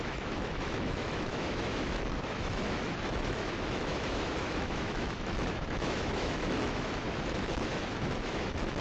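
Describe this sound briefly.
Loud, steady wind rushing over the microphone of a camera on a moving car, with the car's road noise beneath.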